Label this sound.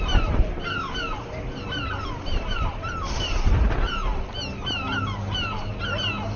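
birds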